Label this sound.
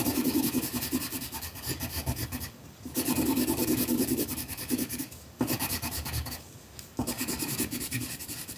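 colored pencil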